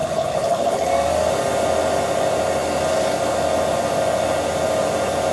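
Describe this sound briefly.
Record Power Coronet Herald wood lathe's motor spinning up.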